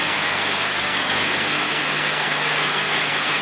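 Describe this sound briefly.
Sawmill machinery running with a steady hiss and hum of saws and conveyors.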